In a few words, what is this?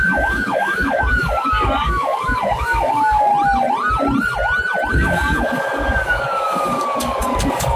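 siren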